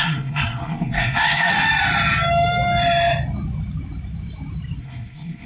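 A rooster crowing once: a single long call about one and a half seconds in, lasting about two seconds, over a steady low background rumble.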